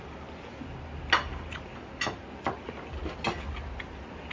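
Eating by hand from a ceramic plate of rice and fried dried anchovies: about five short, sharp clicks at uneven intervals, the loudest about a second in.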